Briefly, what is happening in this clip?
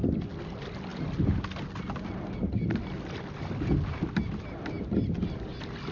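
Rowing boat under way.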